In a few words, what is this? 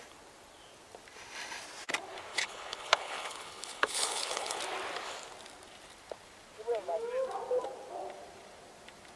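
dogs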